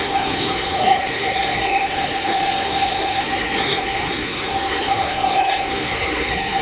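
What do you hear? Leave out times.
Cordless stick vacuum running steadily while its powered floor head is pushed back and forth over carpet: an even suction rush with a steady high motor whine, swelling slightly with the strokes.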